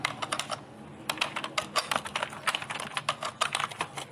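Computer keyboard being typed on: quick, irregular runs of key clicks, with a short pause about a second in.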